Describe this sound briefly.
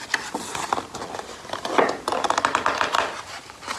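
Paper rustling and crinkling as a page of a hardcover picture book is turned and handled.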